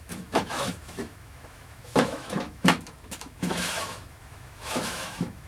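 Old toolbox drawers set in a plywood cupboard being pulled open and pushed shut several times: sliding scrapes, each ending in a knock.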